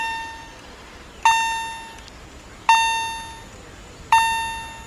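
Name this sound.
train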